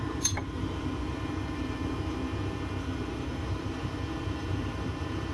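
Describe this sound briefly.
Steady workshop machinery hum with several held tones.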